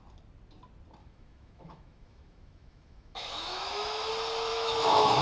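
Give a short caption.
A few faint handling clicks and knocks.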